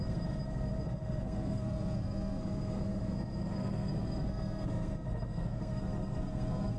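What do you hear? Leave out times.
Tour helicopter in steady cruise, heard from inside the cabin: a constant low engine-and-rotor drone with several steady high-pitched whines over it.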